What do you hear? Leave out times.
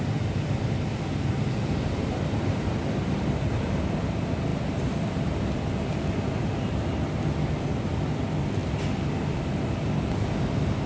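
Steady low drone of textile-factory machinery, with a fully automatic fabric spreading machine running.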